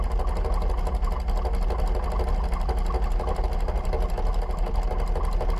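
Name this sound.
car engine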